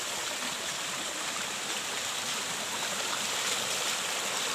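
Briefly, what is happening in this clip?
Small rocky mountain stream running over boulders.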